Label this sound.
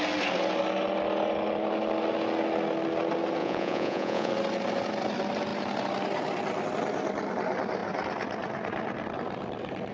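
race car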